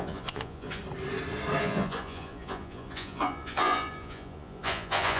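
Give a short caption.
Metal pots and lids clanking and knocking together as cookware is pulled out of a wall cabinet, several strikes ringing briefly.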